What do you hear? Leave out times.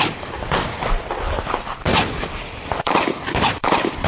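Pistol shots fired at an irregular pace through a stage, some in quick strings of two to four, with fainter pops and clicks in between.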